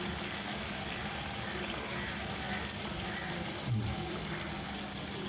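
Coated chicken leg pieces deep-frying in a pan of hot oil: a steady sizzle and crackle of bubbling oil. A brief low voice sound comes about three and a half seconds in.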